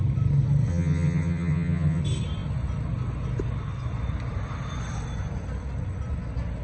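City street traffic: a nearby vehicle's engine rumble, loudest at the start and slowly easing off, over the steady noise of passing cars. A brief click about two seconds in.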